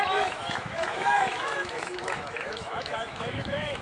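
Indistinct voices of several people talking and calling out, overlapping, with no clear words.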